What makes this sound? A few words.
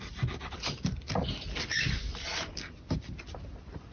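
pencil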